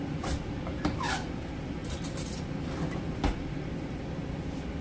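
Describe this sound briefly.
Glass mason jars and metal tongs clinking and knocking as sterilized jars are set out on a pan.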